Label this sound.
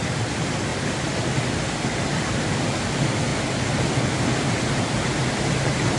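noise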